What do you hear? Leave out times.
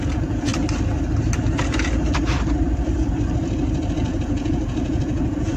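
Steady low background hum.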